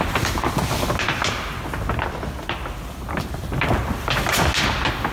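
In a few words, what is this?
plastic sheeting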